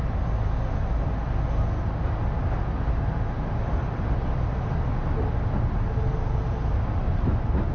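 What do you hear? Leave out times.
Kintetsu electric train heard from inside the driver's cab: a steady low rumble as it moves off from a station and runs along the line.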